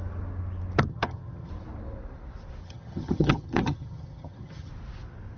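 A low steady hum that stops about one and a half seconds in, with a couple of sharp clicks. Then a cluster of knocks around three seconds in as someone sits down in a plastic boat.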